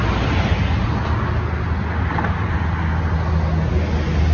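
A steady low engine drone, with a noisy outdoor hiss over it.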